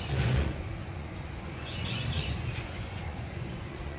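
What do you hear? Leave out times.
Low, steady rumble of a distant twin-engine jet airliner on its landing roll.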